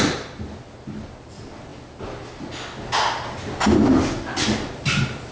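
Brief scrapes and knocks from a pole sander with a round sanding pad being handled and picked up. There is a short scrape at the start, a quiet stretch, then a cluster of knocks and scuffs in the second half.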